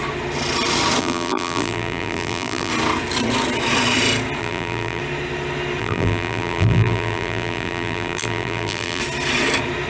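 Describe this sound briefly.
Skew chisel cutting a spinning willow spindle on a wood lathe: the shaving cut swells and fades in repeated passes over the lathe motor's steady hum.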